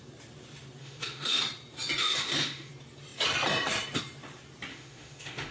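Thin samosa pastry sheets being peeled apart by hand on a stainless-steel counter: papery rustling and crackling in three short bursts, then a few faint ticks. The sheets are lean, low in fat, so they separate slowly.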